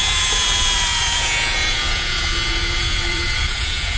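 Hurricane Spin Duster's small battery-powered motor running steadily as the brush head spins, a soft even hiss with faint steady high tones.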